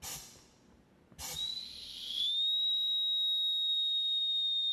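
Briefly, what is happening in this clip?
Five short hisses of oxygen released through the bypass valve of a closed-circuit oxygen breathing apparatus.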